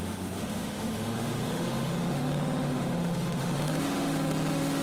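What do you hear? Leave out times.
Twin-turbo 427 cubic inch LS V8 on race pipes, running a full-throttle pull on a chassis dyno: revs climb with a rising turbo whistle.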